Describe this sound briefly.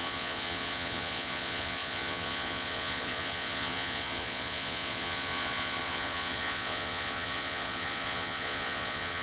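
Water running steadily through a steam boiler's piping during skimming, a constant hiss like an open tap.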